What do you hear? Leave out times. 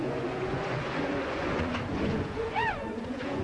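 Rushing whitewater of a river rapid, with wind and rumble on the camcorder microphone as the canoe runs it.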